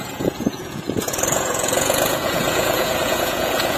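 Tractor engine running steadily, with a few short knocks about half a second in.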